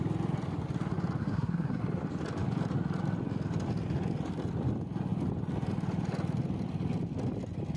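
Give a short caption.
Motorcycle engine running steadily at low speed as the bike rolls along.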